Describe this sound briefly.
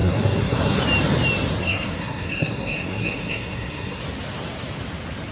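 Heavy storm surf washing over a seafront promenade and seawall, a steady rush of water noise.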